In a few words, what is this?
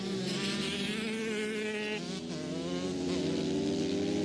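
dirt bike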